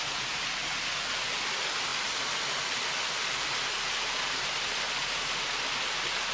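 A small waterfall running low, splashing steadily down a rock face into a shallow pool: an even, unbroken rush of falling water.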